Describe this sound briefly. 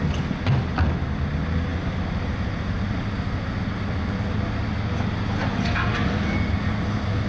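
Heavy diesel engines of a wheel loader and truck running steadily.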